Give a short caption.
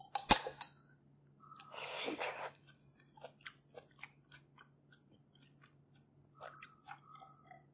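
Close-miked chewing and mouth noises.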